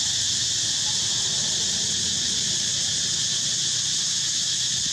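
Steady, unbroken high-pitched drone of an insect chorus, with no change in level.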